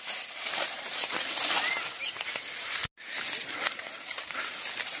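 Rustling and crackling of a bundle of dry sticks carried on the shoulder, brushing against leaves and the phone as the carrier walks. The sound cuts out for a moment about two and a half seconds in.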